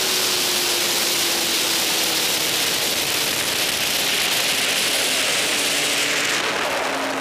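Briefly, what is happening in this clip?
Motorcycle at speed on a track straight: heavy wind rush on the bike-mounted camera over the engine's steady note.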